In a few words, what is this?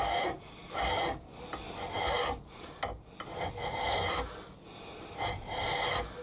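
file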